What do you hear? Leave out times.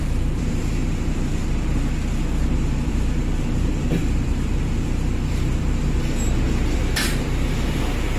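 Steady low engine rumble of a city bus heard from inside its cab.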